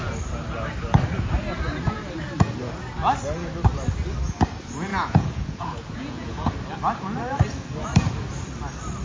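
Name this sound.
volleyball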